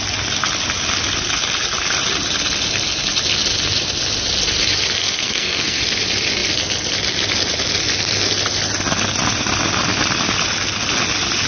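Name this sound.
water stream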